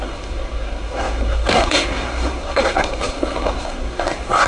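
Handling of a perfume box and its glass bottle: scattered light clicks and taps, with two sharper knocks close together a little under two seconds in.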